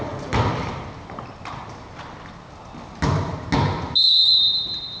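A volleyball thudding several times, echoing in a gym. It is followed by a referee's whistle, one sharp held blast of about a second starting about three-quarters of the way through, which is the loudest sound.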